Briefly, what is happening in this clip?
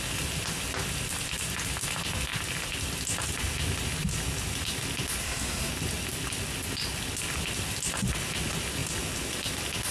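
Meat sizzling on an asado grill over wood embers: a steady hiss with frequent small crackles and pops.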